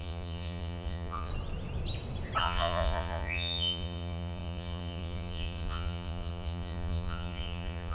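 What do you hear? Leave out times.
Several eastern wild turkey gobblers gobbling in turn, about half a dozen gobbles, each a rapid falling rattle. Small songbirds chirp in between.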